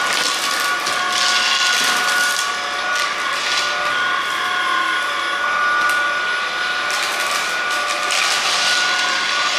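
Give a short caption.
Tineco A11 Hero cordless stick vacuum running on standard suction with a steady high whine, its carpet brush roll sucking up Cheerios with repeated spells of crunching and rattling.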